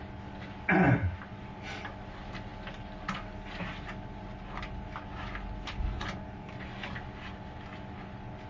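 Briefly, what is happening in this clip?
Stirring a grain mash in a plastic bucket mash tun: a slotted spoon knocking and scraping against the bucket.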